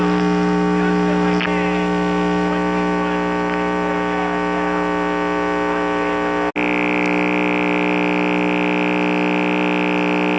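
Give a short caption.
Steady electrical hum and buzz made of many fixed tones, with no crowd or game sound.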